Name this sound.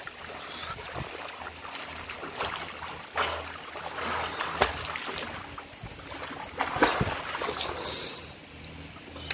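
swimming splashes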